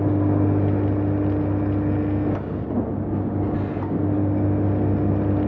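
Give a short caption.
Automatic four-side heat-sealing sachet packing machine running.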